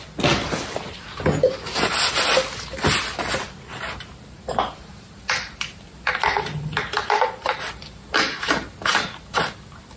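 Paper towel rustling as it is handled, then a run of short, irregular clicks, taps and rustles from hands working small plastic parts on top of a chainsaw powerhead.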